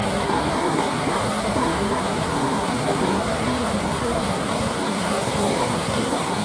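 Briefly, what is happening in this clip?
Ocean surf breaking and washing onto the beach in a continuous, even wash.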